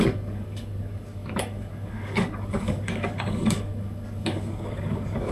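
Hand-cranked jar-lid seaming tool working a tin lid onto a glass jar: irregular light metal clicks and knocks, the loudest about a quarter of half a second in.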